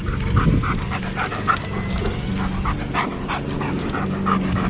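German shepherd panting quickly and evenly, about four breaths a second.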